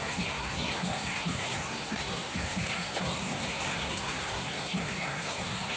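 Steady splashing and trickling of many thin jets of water spraying from perforated pipes into a live shrimp holding tank, with small splashes throughout.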